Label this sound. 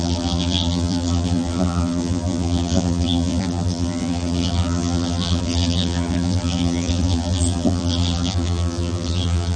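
songbird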